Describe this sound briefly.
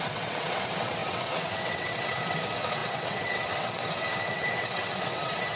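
Monster truck engine running steadily at low revs as the truck drives slowly across a concrete arena floor and parks.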